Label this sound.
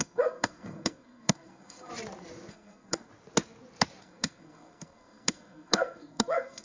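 knocking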